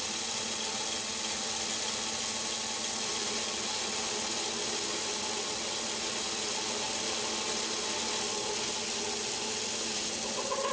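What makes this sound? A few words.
lathe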